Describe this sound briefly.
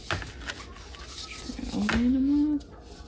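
Loose paper pages rustling and being handled as they are lifted out of a ring binder, with several sharp clicks and taps.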